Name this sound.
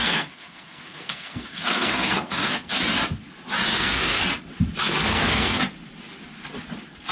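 spray foam gun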